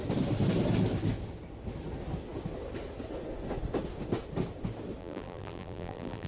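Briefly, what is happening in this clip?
Passenger coach of an express train running at speed: a steady rumble of the wheels with rhythmic clickety-clack over the rail joints.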